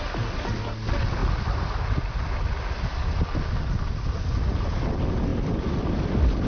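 Wind buffeting the microphone: a steady rushing noise with uneven low rumbling.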